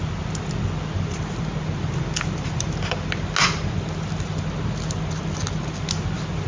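Small metal craft scissors give a few faint snips and clicks on a paper strip. About three and a half seconds in they are set down on a plastic cutting mat with one sharp clack. A low steady hum runs underneath.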